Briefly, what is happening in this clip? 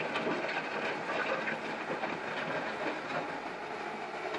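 JCB backhoe loader's diesel engine running under load, its note rising and falling as the machine pushes and scoops soil with its front bucket, with occasional sharp metallic clanks.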